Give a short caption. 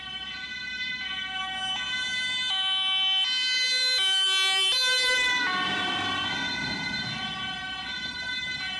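Dutch ambulance two-tone siren alternating between a high and a low note.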